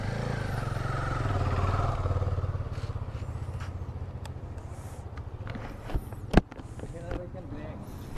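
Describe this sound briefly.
Bajaj Pulsar NS400Z's single-cylinder engine idling.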